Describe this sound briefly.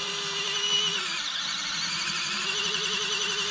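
Small brushed electric motor and gear drive of an Orlandoo 1/32 Toyota Tundra micro RC crawler whining under load as the truck crawls slowly up a steep incline.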